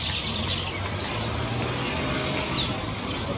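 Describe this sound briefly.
A steady, high-pitched insect drone, with scattered short, falling bird chirps.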